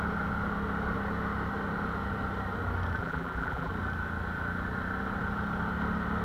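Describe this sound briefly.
CFMoto ATV engine running as the quad rides along.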